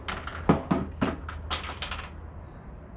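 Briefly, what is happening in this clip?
Power drill driving screws into wooden boards in several short bursts, some starting with a rising whine, with knocks and clicks of the boards being handled in between.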